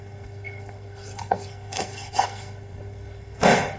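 Chef's knife chopping through a fish's backbone onto a plastic chopping board: a few faint taps, then one sharp chop near the end.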